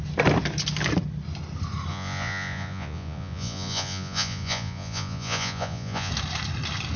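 A cardboard cereal box and its plastic inner bag being handled and torn open, with repeated crinkling and rustling that grows denser in the second half as cereal begins pouring into a bowl near the end. Under it runs the steady low hum of the truck's idling 7.3 Powerstroke diesel engine.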